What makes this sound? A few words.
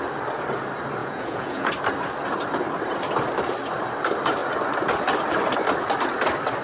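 train wheels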